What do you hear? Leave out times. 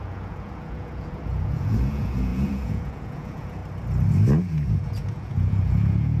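Honda Integra Type R's four-cylinder engine idling.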